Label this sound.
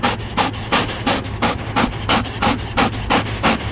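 dog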